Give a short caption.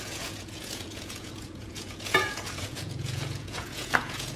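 Plastic-gloved hands tossing and spreading a radish and beef salad on a ceramic platter, a soft rustle of glove and food.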